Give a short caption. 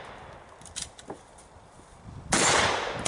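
A shotgun fires in quick strings of several shots, and each shot rings out with a long echoing tail.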